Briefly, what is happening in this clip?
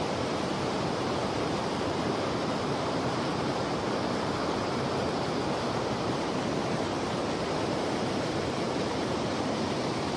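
Fast-flowing river water rushing over and between boulders in a shallow rocky riverbed: a loud, steady rushing.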